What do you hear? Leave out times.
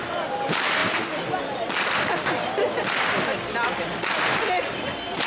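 A long carnival whip cracked over and over in a steady rhythm.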